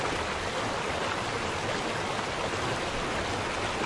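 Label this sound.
river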